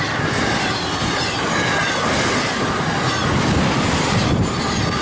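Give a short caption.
Union Pacific intermodal freight train rolling past close by: a steady, loud rumble and clatter of steel wheels on the rails, with short high wheel squeals scattered through it.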